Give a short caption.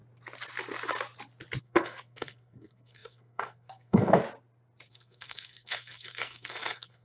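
A cardboard trading-card box being opened and its card packs torn open, in irregular bursts of crinkling and rustling of wrappers and cards with a few sharper tearing strokes, over a low steady hum.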